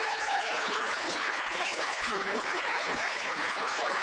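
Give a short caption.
Applause: a group clapping steadily.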